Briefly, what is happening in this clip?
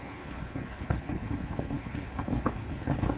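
Distant fireworks going off: an irregular, closely spaced run of low booms and sharp pops over a continuous low rumble.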